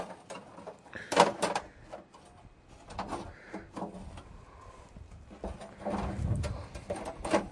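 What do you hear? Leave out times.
Irregular metal clanks, knocks and rattles from parts of a band sawmill being handled and adjusted by hand at its band wheel and blade guide. The knocks come in uneven clusters.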